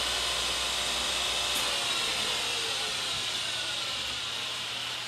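Reid surface grinder's spindle and grinding wheel coasting down after being switched off: a steady whine that slowly falls in pitch and fades, with a low hum dropping out about one and a half seconds in.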